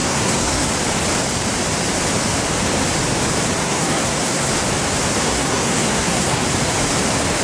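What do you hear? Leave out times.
Steady, loud rush of the Chutes Sainte-Ursule waterfalls on the Maskinongé River: a continuous hiss-heavy roar of falling water with no change in level.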